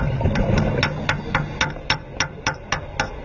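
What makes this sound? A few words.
hammer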